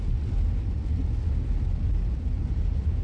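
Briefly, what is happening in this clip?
Car cabin noise while driving on a rain-wet highway: a steady low rumble of road and engine with an even hiss over it.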